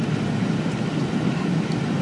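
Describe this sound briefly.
Steady low cabin rumble inside a Boeing 717-200 on approach, from airflow and its two rear-mounted Rolls-Royce BR715 turbofans.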